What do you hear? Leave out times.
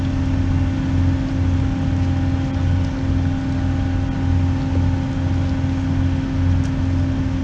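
Steady, unbroken drone of large ship machinery, an engine or generator running, with a constant low hum over a fluttering rumble.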